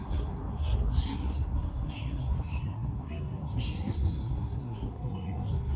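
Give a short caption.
A chorus of small songbirds chirping and calling in short, overlapping notes throughout, faint and over a steady low background rumble.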